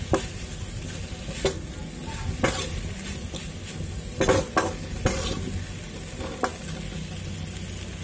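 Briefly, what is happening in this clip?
Potato strips sizzling in oil in a kadai while a spatula stirs them.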